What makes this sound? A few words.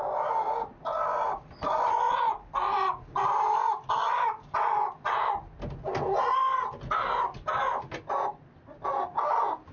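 chicken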